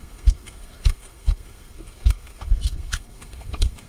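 Irregular clicks of a computer keyboard and mouse being worked at a desk, with a few soft low thuds among them.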